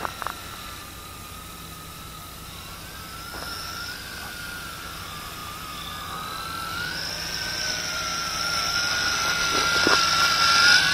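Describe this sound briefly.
Tarantula X6 quadcopter's small electric motors and propellers whining, their pitch wavering with the throttle.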